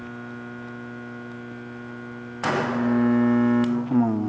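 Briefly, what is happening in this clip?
Steady electrical hum of an AC arc-welding machine.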